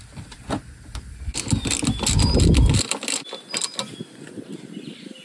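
Ratcheting wrench clicking as the 12 mm brake caliper slide bolts are run in: a dense, loud run of clicks with a heavier clatter about two seconds in, then slower scattered clicks.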